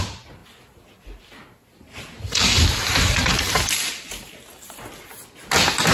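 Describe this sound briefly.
Wooden strips being slid and knocked against the table and fence of a table saw whose blade is not running. There are three bouts of scraping, each with sharp knocks.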